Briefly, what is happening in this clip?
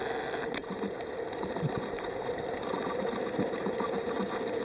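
Steady, muffled engine hum carried through the water, heard from underwater.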